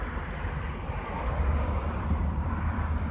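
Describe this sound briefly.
Street traffic noise: a steady low rumble.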